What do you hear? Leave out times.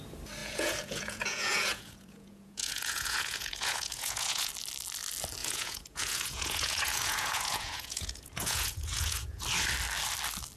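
A silicone spatula stirring and scraping a thick, wet chickpea and vegetable patty mixture in a glass bowl, a busy run of wet, crackly mixing sounds.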